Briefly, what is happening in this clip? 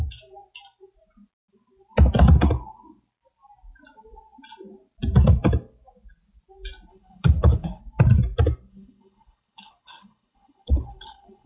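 Computer keyboard typing and mouse clicks in irregular bursts separated by short pauses, with low thuds among the keystrokes.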